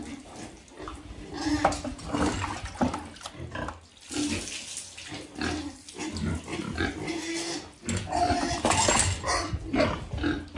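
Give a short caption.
A sow grunting again and again while water is scooped and poured over her, with splashes of water a few times.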